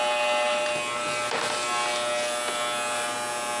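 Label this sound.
pet clipper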